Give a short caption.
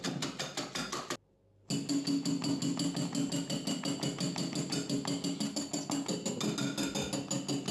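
Wire balloon whisk beating egg whites by hand in a ceramic bowl.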